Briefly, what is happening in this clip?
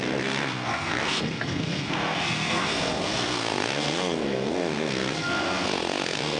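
Several motocross bikes racing, their engines revving up and down through the gears as they corner and jump, one over another.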